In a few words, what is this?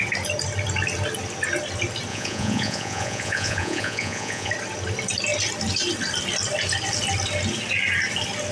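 water tap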